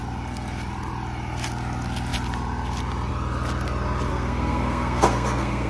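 A steady engine drone that grows slowly louder, with a few sharp clicks and the crunch of footsteps on dry leaves and gravel.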